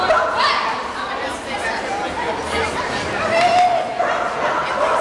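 A bearded collie barking repeatedly as it runs an agility course, over a background of people's voices.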